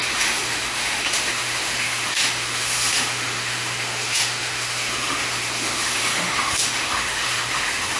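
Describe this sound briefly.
Steady rush of running water with a low steady hum beneath it, broken by about five short, sharp clicks.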